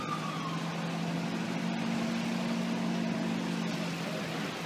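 An emergency vehicle siren falling in pitch and dying away about half a second in. It gives way to steady street traffic noise with a low, even engine hum.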